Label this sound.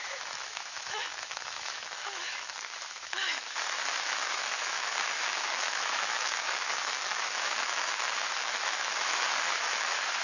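rain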